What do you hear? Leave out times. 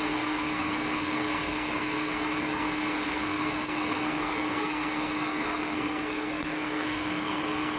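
Hot air rework station blowing steadily while components are desoldered from a laptop motherboard.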